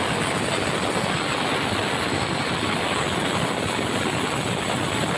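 Band sawmill running steadily, its blade sawing a red meranti timber.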